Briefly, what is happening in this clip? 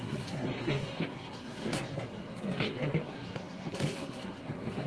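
Microwave oven running with a steady hum while a steel scrubbing pad inside arcs, with irregular crackling and snapping as the sparks jump across the wires.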